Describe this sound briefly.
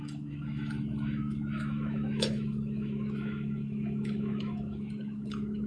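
Light clicks and taps of a fork against a noodle bowl while eating.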